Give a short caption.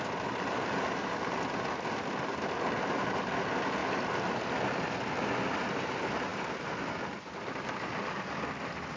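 Rain falling on a car's roof and windows, heard from inside the cabin as a steady hiss, with the car's engine and road noise underneath.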